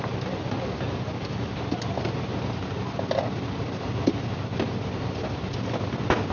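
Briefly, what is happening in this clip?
Cooking sounds: a steady crackling, sizzling hiss with scattered sharp clicks and knocks of utensils.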